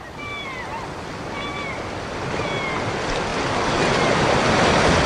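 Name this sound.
seagull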